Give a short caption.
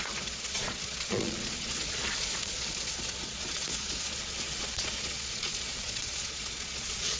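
Chicken drumsticks sizzling on the grate of a charcoal grill over hot coals: a steady hiss with scattered small crackles.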